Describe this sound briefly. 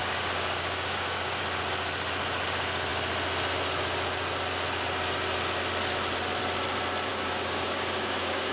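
Tractor engine running steadily under load while pulling a three-row top-lifting carrot harvester through the field, with the harvester's mechanism running.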